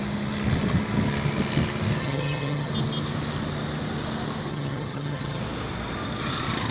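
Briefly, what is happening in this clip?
Road traffic: a vehicle's engine accelerating past.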